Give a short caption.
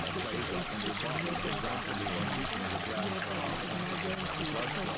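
Steady rush of running water, like a stream, serving as the masking sound of a subliminal affirmations track.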